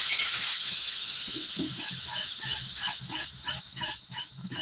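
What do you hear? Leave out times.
A ladleful of hot oil poured into a Mysore pak batter of gram flour and sugar syrup sizzles loudly, setting in suddenly and slowly dying away. The sizzle is the sign the oil is hot enough.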